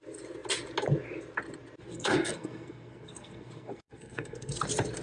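A few sharp clicks and knocks of hands handling parts in the engine bay, the loudest a little past two seconds in, then a run of small rattling clicks near the end.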